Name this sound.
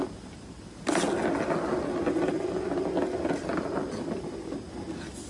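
cat toy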